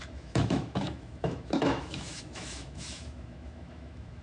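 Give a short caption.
Flour being poured and scooped into a metal measuring cup over a sheet pan: several short, soft rustling scrapes with light knocks.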